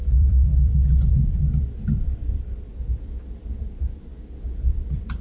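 A few faint clicks from typing on a computer keyboard and a mouse click near the end, over a low steady hum.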